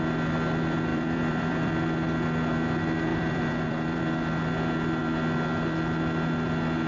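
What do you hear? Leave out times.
Airbus A320-232 cabin noise heard beside the wing: the IAE V2500 turbofans running steadily at climb power, a constant drone with a low hum that beats slowly and a high engine whine over the rush of air.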